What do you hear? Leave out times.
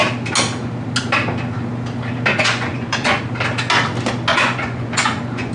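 LG Mega Capacity clothes dryer running with a load of stuffed animals tumbling in the drum: a steady low hum, with irregular knocks and clacks as the load falls.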